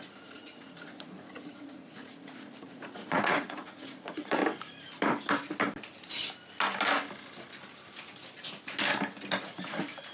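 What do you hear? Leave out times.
Metal pipe clamps and quick-release bar clamps clanking and clicking as they are released and set down on the workbench.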